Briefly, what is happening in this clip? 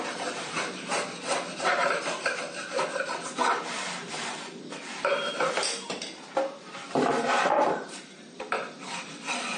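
Wood chisel scraping cured, sponge-like joint paste squeeze-out off a wooden panel in repeated strokes. The dry foamed paste comes away easily in strips, showing it has fully cured.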